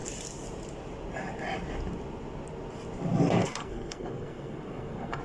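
A plastic smoke alarm being handled and turned over in the hands: a few soft scrapes and light knocks, the loudest a little under three and a half seconds in.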